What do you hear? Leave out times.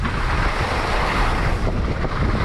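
Wind rushing over a skier's camera microphone during a downhill run, mixed with the steady hiss of skis sliding over spring snow.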